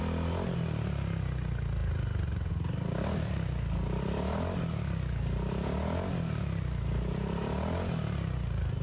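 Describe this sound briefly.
Yamaha NMAX scooter's single-cylinder engine revved repeatedly through a Prospeed Black Series CNC aftermarket exhaust.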